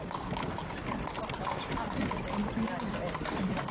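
Horse's hooves clip-clopping on stone paving as it pulls a carriage, a quick, uneven run of sharp strikes. Voices can be heard faintly in the background in the second half.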